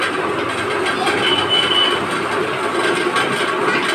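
Motor-driven mustard oil expeller running steadily, a continuous mechanical clatter. A brief high squeak comes about one and a half seconds in.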